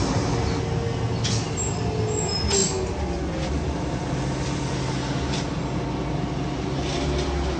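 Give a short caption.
Interior noise of a Solaris Urbino 12 city bus under way: engine, drivetrain and tyre noise whose pitch rises and falls several times as the bus speeds up and slows, with a few short rattles and clicks from the cabin fittings.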